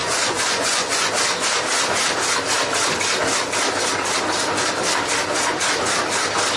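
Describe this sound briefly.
Hand-milking of a cow.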